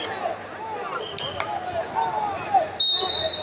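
A referee's whistle blows once near the end, a steady shrill tone and the loudest sound here, starting a wrestling bout. Around it, wrestling shoes chirp and squeak on the mats, with distant voices in a large hall.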